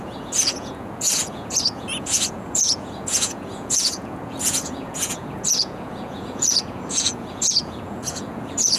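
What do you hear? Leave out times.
House sparrow nestlings begging from inside a nest box.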